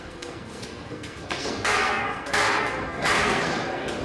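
Boxing gloves landing punches: three loud thuds about 0.7 s apart in the second half, each with a short echo in the hall.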